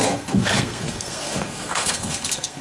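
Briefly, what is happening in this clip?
A spoon clicking and scraping against a bowl in quick irregular knocks as pork ribs are stirred through a sticky glaze.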